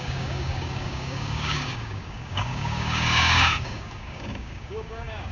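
Toyota Tacoma pickup's engine pulling as the truck climbs a steel flex ramp, its revs rising about two and a half seconds in along with a loud rushing hiss, the loudest part. Voices come in near the end.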